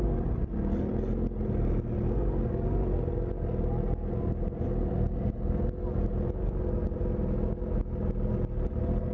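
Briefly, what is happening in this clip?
Motorcycle engine running steadily at low revs as the bike rolls slowly, heard close up from a camera mounted on the bike, with a strong low rumble.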